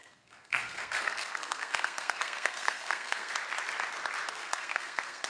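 Audience applauding: many hands clapping together, starting suddenly under a second in and beginning to die away near the end.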